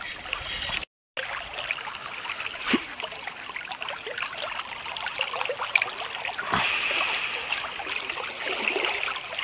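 Strong river current flowing and trickling, with a few faint clicks; the sound cuts out for a moment about a second in.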